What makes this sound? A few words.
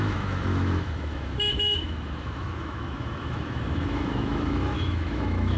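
motorcycle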